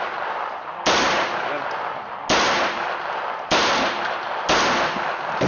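Four single pistol shots fired at a steady pace, about a second to a second and a half apart, each dying away in a long echo over the range.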